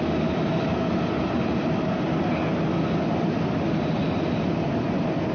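Osaka Metro 20 series subway train running between stations, heard from inside the car: a steady rumble of wheels and running gear with a faint steady tone above it.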